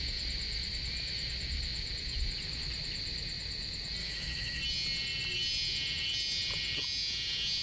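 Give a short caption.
Insect chorus.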